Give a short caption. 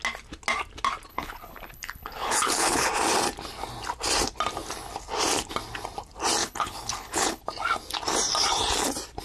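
A person eating close to the microphone: steady chewing and biting with crunchy, wet mouth clicks, broken by a few louder bites.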